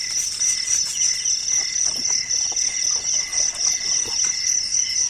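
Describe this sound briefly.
A dense chorus of night insects trilling steadily, with a fast-pulsing high trill above lower steady trills. Now and then a short scrape or tap of a spoon in a wok cuts through.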